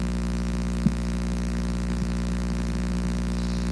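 Steady electrical hum and buzz on the microphone feed, the sign of a faulty microphone cable or connection, which the handler suspects but isn't sure of. A faint click about a second in as the cord is handled.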